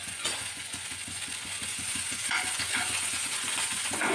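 Butter sizzling as it melts in a hot nonstick pan, a steady faint hiss, with two sharp clicks about half a second and two and a half seconds in and a brief clatter near the end.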